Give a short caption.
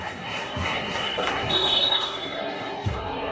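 A volleyball being struck during a rally.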